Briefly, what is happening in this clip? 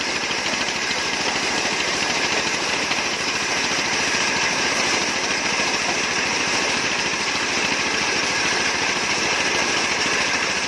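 Engine-driven corn sheller running steadily while being fed cobs, its motor and threshing drum making one continuous mechanical din.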